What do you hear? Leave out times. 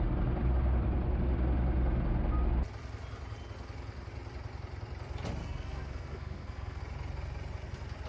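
Universal 650 tractor's diesel engine running steadily.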